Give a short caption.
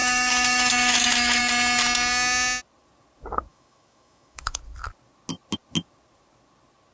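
Close-miked makeup-repair handling sounds: scattered clicks and taps of tools on glass and metal, and a metal spoon stirring powder in a glass jar.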